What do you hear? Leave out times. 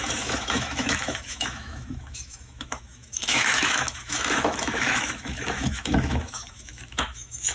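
Reformed gym chalk blocks crushed and crumbled in bare hands: irregular dry crunching and gritty crumbling, with a few sharp cracks as pieces snap apart.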